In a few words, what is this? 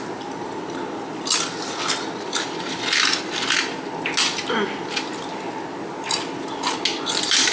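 chip eating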